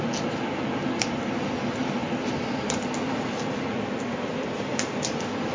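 Sweet chestnut shells being peeled with the fingers and picked at with a small knife: a handful of faint, scattered clicks and cracks over a steady background hum.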